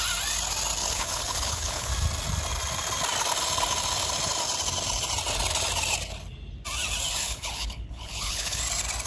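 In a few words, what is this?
RC car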